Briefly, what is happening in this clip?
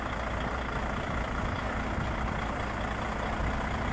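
Volvo FH16 660 truck's 16-litre straight-six diesel idling steadily.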